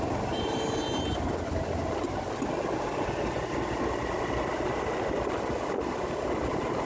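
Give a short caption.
Steady engine and road rumble of a vehicle on the move.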